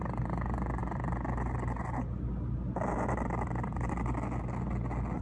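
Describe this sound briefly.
English bulldog puppy growling quietly.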